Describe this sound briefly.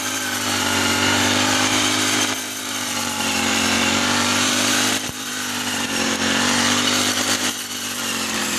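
Backpack brush cutter fitted as a wheat reaper.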